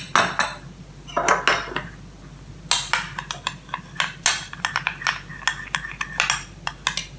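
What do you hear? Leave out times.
Metal spoon clinking and scraping against a ceramic bowl while stirring thick sauce, an irregular run of sharp taps and short scrapes.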